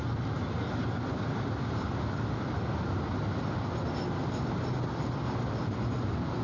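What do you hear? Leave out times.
Freight train of log-laden wagons rolling steadily past, with continuous wheel-on-rail noise and clickety-clack from the wagon wheels.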